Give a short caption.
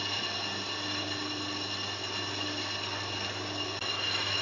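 Horizontal metal-cutting band saw cutting a stainless steel tube.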